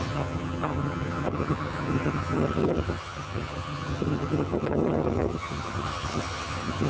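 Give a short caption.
Diesel engines of several crawler excavators working together, a steady low hum that swells louder now and then under load, with irregular knocks and clanks of the machines at work.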